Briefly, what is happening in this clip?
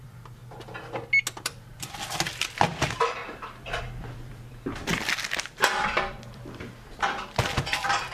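Kitchen handling noises: irregular rustling and clattering as a boxed frozen pizza and a pot are moved about a glass-top electric range.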